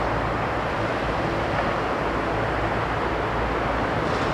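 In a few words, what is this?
ambient noise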